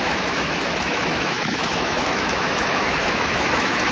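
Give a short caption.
Monsoon rain pouring onto puddles, mud and foliage.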